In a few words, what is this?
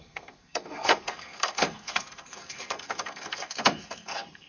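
barn door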